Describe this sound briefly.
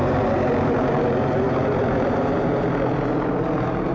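Mil Mi-26 heavy-lift helicopter passing low overhead.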